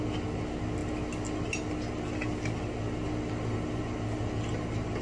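A few light clicks and clinks of tableware during a meal, the sharpest about one and a half seconds in, over a steady low hum.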